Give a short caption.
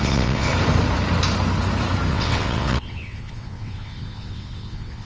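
A motor vehicle's engine running as it pulls away along the lane.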